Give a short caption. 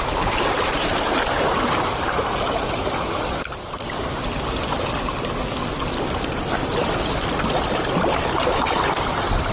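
Shallow water lapping and trickling over lava rocks at the shoreline, a steady wash of water noise with a low rumble underneath.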